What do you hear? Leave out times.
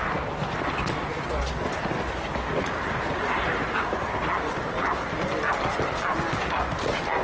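A show-jumping horse's hooves cantering on a sand arena: a running series of uneven thuds as it takes the jumps.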